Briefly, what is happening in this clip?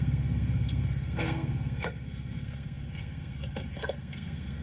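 A motor vehicle engine running steadily close by, slowly growing fainter.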